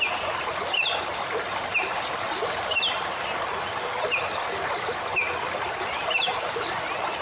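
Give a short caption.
Flowing river water, a steady rushing hiss.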